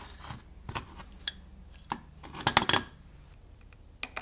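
Light clicks and clinks of cut stainless-steel plates being handled and stacked, with a quick cluster of clicks about three seconds in. Two sharp ticks near the end come from small spring clamps being squeezed onto a plate stack.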